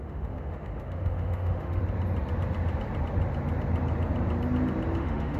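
Warmink Dutch clock movement running, its escapement ticking in a quick, even rhythm over a steady low hum.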